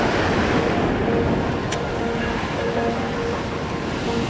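Sea surf breaking against rocks, with wind buffeting the microphone: a steady rushing noise.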